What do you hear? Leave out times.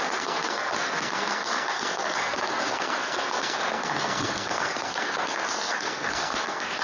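An audience applauding, steady and sustained, with a few voices mixed in.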